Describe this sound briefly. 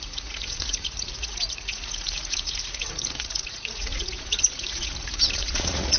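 Water trickling and splashing in a shallow pool as European goldfinches bathe, swelling several times, with short thin high chirps from the finches throughout.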